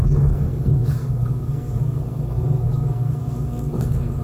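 A low, steady mechanical hum comes on suddenly just after the start and keeps running unchanged.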